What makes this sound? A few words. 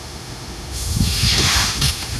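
water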